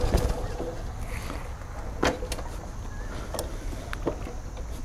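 Motorcycle engine running slowly at low revs while the bike creeps over rough ground, with a few sharp knocks and rattles from the bike.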